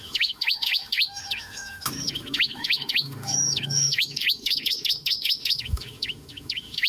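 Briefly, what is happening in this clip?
Bar-winged prinia (ciblek) singing vigorously.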